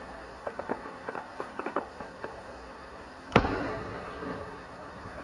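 Fireworks: a quick run of sharp crackling pops for about two seconds, then one loud shell burst a little past the middle that trails off in a rumble.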